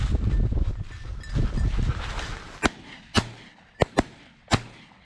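Footsteps through dry grass with wind on the microphone, then about five sharp shotgun shots in quick succession from about halfway in, fired at a flushed pheasant.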